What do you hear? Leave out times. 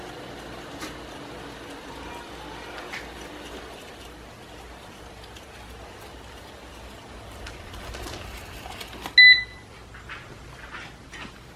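eufy RoboVac 11S robot vacuum running on carpet: a steady, quiet motor hum with a few scattered clicks.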